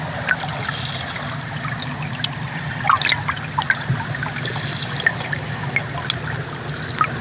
Riverside Walk Gardens, Pimlico - Millbank - Hydrophone at High Tide - MillBank, Pimlico
Recorded using Hydrophone, high-tide.
London, UK, January 2016